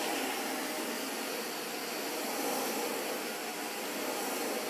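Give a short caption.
A few sharp clicks.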